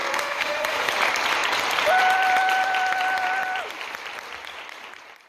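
Audience applauding with scattered vocal whoops, one held as a long steady high note about two seconds in; the clapping thins out and the sound cuts off abruptly near the end.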